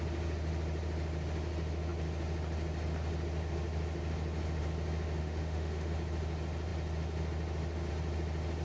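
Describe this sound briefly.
Large sawmill band saw running steadily as it saws lengthwise through a big trembesi (rain tree) log: a loud, unchanging low machine hum.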